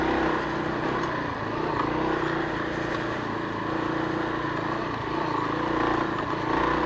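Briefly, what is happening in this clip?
A 1996 Kawasaki KLR250's single-cylinder four-stroke engine running under way on a dirt trail, its pitch rising and falling with the throttle.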